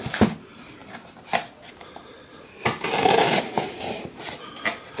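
A pocket knife cutting open a cardboard parcel: scattered short scrapes and taps as the blade works along the taped edge, with one longer rasping cut about two and a half seconds in that lasts about a second.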